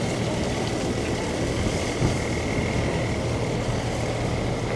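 Marine diesel engine idling steadily: a low hum with a thin, steady high whine above it.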